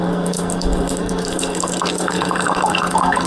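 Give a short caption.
Keurig K-Elite single-serve brewer dispensing 8 ounces of hot water on a water-only cycle: its pump hums steadily while a stream of water splashes into a ceramic mug.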